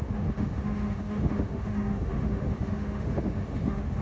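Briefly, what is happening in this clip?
Wind buffeting the microphone and tyre rolling noise from a bicycle riding along an asphalt road, with a steady low hum underneath.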